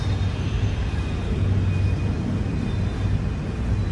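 Steady low rumble of room noise with faint high tones, without speech or clear single events.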